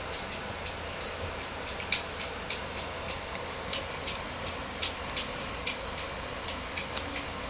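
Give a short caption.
A hen dust-bathing in spilled potting compost on a tiled floor.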